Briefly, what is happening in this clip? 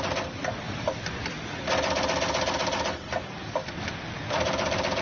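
Servo-driven ribbon cable crimping machine cycling.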